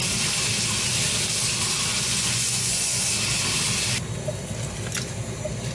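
Kitchen sink tap running, water splashing into the basin, then turned off about four seconds in. A faint click follows.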